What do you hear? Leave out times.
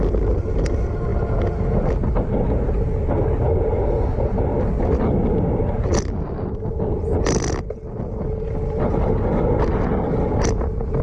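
Wind and rolling noise of a bicycle ride picked up by a camera mounted on the bike.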